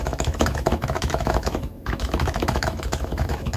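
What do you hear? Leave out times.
Continuous fast typing on a Happy Hacking Keyboard Hybrid Type-S, whose silenced Topre switches have sliders and stabilisers lubed with Krytox 205g0. The keystrokes run in a dense stream, with brief pauses several times.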